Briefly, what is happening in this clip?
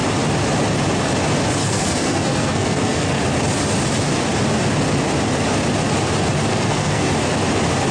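Steady machinery noise of an automated poultry evisceration line: a continuous hiss over a low hum.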